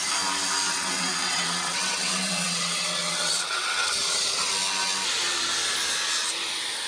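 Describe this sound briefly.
A power tool working a piece in repeated passes.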